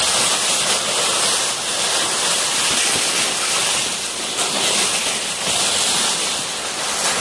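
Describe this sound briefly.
Thin clear plastic sheeting rustling and crinkling as it is unrolled and pulled across a bamboo-pole roof. It is faint and uneven, with a few sharper crackles.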